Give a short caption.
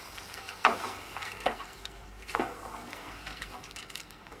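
Food frying in a pot, sizzling steadily.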